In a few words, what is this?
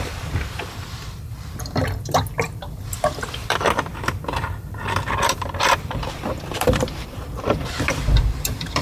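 sliding door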